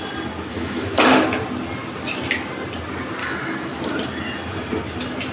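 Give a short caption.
A metal spoon scraping and knocking on a metal pan as curry is served onto a plate.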